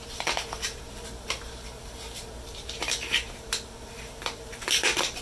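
Light handling noise of small plastic model-kit parts: scattered faint clicks and rustles, with a short cluster of louder clicks about four and a half seconds in, over a faint steady hum.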